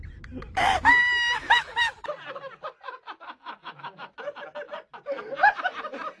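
A loud, shrill squeal about a second in, then a long run of rapid, high-pitched cackling laughter, about seven pulses a second.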